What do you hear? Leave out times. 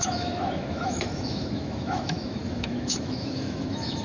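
Female bananaquit calling.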